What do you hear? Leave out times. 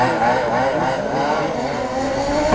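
Radio-controlled model race trucks' motors running round the track, their pitch rising and falling quickly as they speed up and slow.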